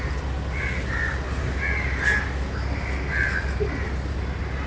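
A bird giving several short, harsh calls at irregular intervals, over a low steady rumble.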